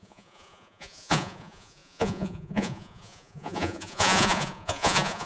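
Aluminium ladder being moved and handled: a few sharp knocks starting about a second in, then a louder metallic clatter near the end.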